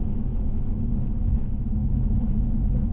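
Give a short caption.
Car driving.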